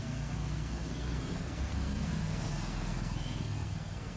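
Steady low rumble of a motor vehicle engine running close by, with no change in speed.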